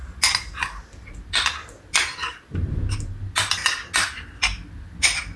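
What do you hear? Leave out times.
Metal spoon clinking against a small glass bowl while scooping out soft ghee: a string of sharp clicks.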